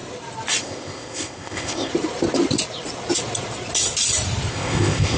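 Scattered metallic knocks and clinks as a square steel tube frame is tapped and handled on a workbench. A low hum comes in near the end.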